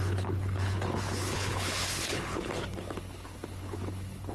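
Handling noise of hands tucking wires into a motorcycle helmet's fabric liner: soft rustling and scattered small clicks and taps, with a burst of rustling about two seconds in, over a steady low hum.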